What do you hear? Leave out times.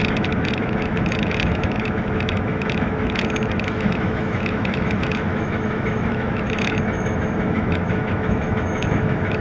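ČD class 750 'brejlovec' diesel-electric locomotive hauling a heavy freight train, heard from the cab.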